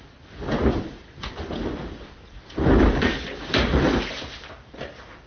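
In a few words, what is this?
blanket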